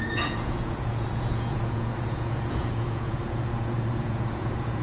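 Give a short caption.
JR West 227 series electric train pulling into the platform and stopping.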